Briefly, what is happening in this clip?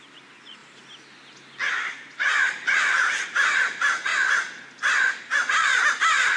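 Crows cawing in bouts of rapid, closely spaced caws.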